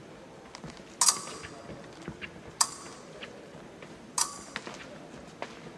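Épée blades clashing: three sharp metallic clinks with a brief ring, about a second and a half apart, among lighter clicks and taps.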